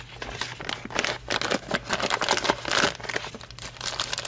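Thin clear plastic toy wrapping crinkling in the hands, a continuous run of quick, irregular crackles and rustles.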